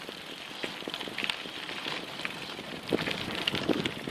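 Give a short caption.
Mountain bike tyres rolling fast over a gravel trail, a steady crunch with a constant crackle of small stones and rattling from the bike.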